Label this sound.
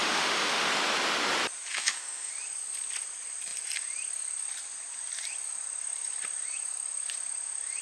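footsteps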